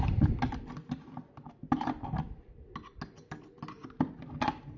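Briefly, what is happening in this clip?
Hand tools clicking, scraping and knocking against a vacuum cleaner motor's sheet-metal impeller as a screwdriver is wedged in its blades and a wrench works on the nut that holds it, loosening the impeller.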